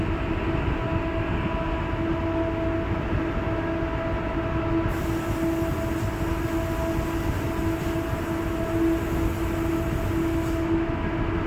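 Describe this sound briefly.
Steady drone of work machinery, such as ventilation blowers and air equipment, running inside an enclosed steel compartment, with a strong steady hum.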